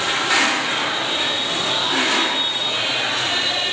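Steady rushing background noise, with a brief louder swell about half a second in and another about two seconds in.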